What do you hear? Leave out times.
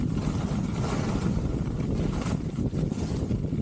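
Wind rushing over the microphone at skiing speed, a heavy low buffeting, with the hiss and scrape of skis carving across packed snow.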